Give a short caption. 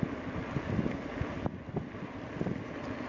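A2B Metro electric bike riding along a street: wind buffeting the microphone over a steady rumble of the ride, with small irregular bumps.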